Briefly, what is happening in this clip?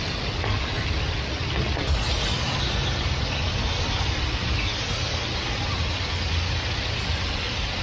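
Hot oil sizzling steadily in a deep fryer as large breaded chicken cutlets fry, over a steady low rumble, with a few light clicks of metal tongs.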